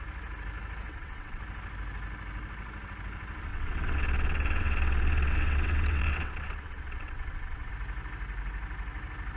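Engine of an off-road vehicle running slowly over a rocky trail. Its throttle opens and it runs louder for about two seconds around four seconds in, then it drops back to a steady low-speed run.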